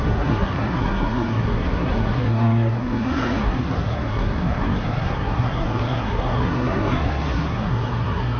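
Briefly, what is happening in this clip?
Nissan GT-R R35's twin-turbo V6 pulling hard at speed, heard from inside the car: its note climbs under acceleration and drops back at gear changes, over a steady rush of road and wind noise.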